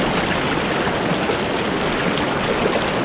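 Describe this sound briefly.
Small trout stream running over rocks in a riffle: a steady rush of water.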